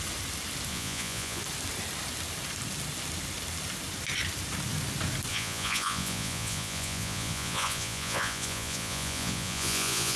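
Eggs and onion masala frying in a pan: a low, steady sizzle, with a few sharp pops and crackles from about four seconds in.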